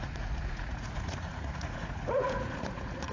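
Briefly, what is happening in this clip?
Small horse-drawn cart rolling along a gravel road with a steady low rumble. Over it come short, pitched animal calls, about nine at irregular intervals, which are the loudest sounds.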